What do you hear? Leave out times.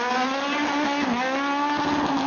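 Rally car engine revving hard.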